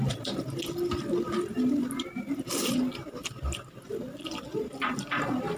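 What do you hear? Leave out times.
Chewing and wet mouth clicks and smacks of someone eating rice mixed with rasam and chicken curry by hand, with the squish of fingers mixing the wet rice.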